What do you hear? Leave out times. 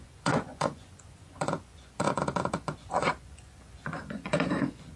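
Hard plastic clicks and clacks as Playmobil figures are handled, tapped along the table and set down on a plastic toy sofa.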